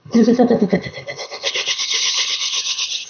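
A burst of rapid machine-gun fire, a fast rattle of about ten shots a second, starting about half a second in and lasting about three seconds.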